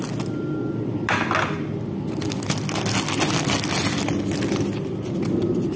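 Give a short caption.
Tissue paper wrapping crinkling and rustling as it is handled and unwrapped, in irregular spells.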